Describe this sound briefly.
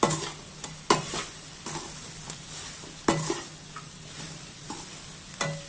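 Gobi 65 (fried cauliflower) with onions and green chillies sizzling in oil in a metal kadai while being stir-fried with a perforated metal spoon. The sizzle is a steady hiss, broken by several sharp scrapes and clinks of the spoon against the pan.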